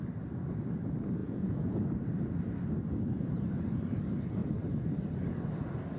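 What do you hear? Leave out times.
De Havilland Canada Dash 8 Q300 twin-turboprop airliner on short final approach.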